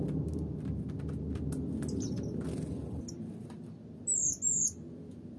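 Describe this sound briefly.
Small songbird giving short, high chirping calls.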